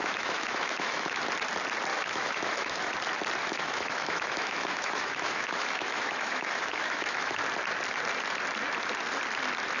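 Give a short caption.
Audience applauding: many hands clapping in a dense, even wash that holds at a steady level throughout.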